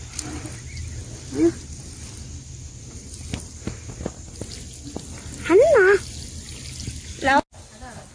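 Water sprinkling faintly from a plastic watering can's rose onto loose soil, with a few light clicks. A child's voice breaks in briefly, about two seconds in and again, louder, about six seconds in.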